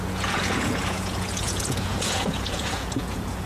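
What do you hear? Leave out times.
Water trickling and dripping off freshly washed salad greens back into a plastic bucket of water.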